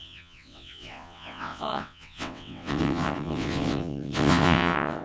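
Domestic chickens clucking and calling, with many short, high, falling peeps in the first half. In the second half a louder rough, rustling noise covers the calls.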